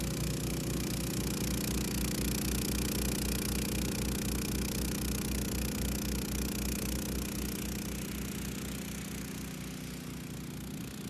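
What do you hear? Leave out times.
Engine of a Honda HS1336 hybrid snow blower running steadily under load while its auger chews through deep snow and throws it out the chute.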